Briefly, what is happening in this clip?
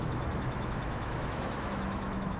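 Steady road noise from a Kia Cerato driving in town traffic.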